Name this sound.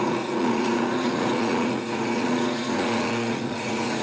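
wood lathe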